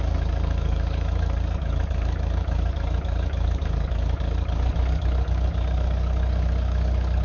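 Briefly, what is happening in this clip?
1952 Farmall Super M's carbureted four-cylinder engine running on full choke just after a hard cold start.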